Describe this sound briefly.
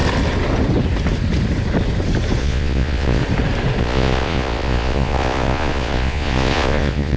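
Wind rushing over the action camera's microphone at downhill mountain-bike speed, a heavy rumble throughout, with frequent knocks and rattles from the bike over rough ground.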